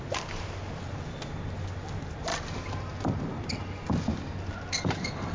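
Badminton rally: a shuttlecock struck by rackets with sharp hits every second or two, and short squeaks of shoes on the court in between, over a low steady hum.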